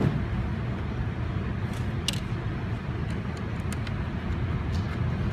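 A steady low background rumble with a few light, sharp clicks and ticks, the loudest about two seconds in. The clicks are a screwdriver working the small back-plate screws of a mini PC's metal case.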